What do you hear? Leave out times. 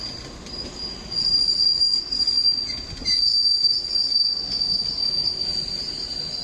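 A passing train's wheels squealing.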